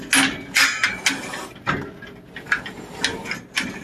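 A cat hissing and spitting in a string of about eight short, sharp bursts, the loudest about half a second and half a second in: a hostile warning from a feral cat.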